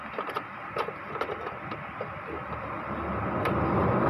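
Light clicks and taps of plastic parts being handled inside an opened Epson L3110 inkjet printer. From about three seconds in, a rushing noise swells up and grows louder toward the end.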